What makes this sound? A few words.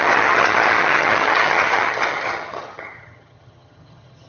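applause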